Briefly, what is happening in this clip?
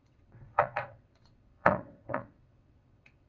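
Small RC truck shock absorber parts handled and fitted together by hand on a workbench: faint clicks.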